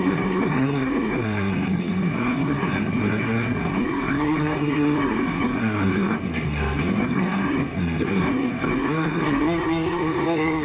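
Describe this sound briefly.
A 450 sport quad's single-cylinder four-stroke engine running hard, its revs repeatedly rising and falling as the rider accelerates, shifts and backs off, heard close up from on the machine.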